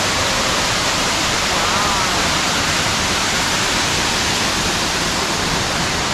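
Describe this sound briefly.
Steady, loud rush of a waterfall.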